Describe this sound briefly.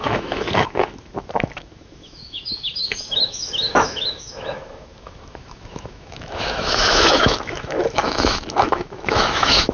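Close-miked eating of Spam wrapped in black bean noodles: scattered mouth clicks and small handling ticks.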